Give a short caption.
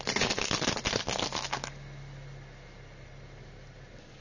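A car engine idling steadily.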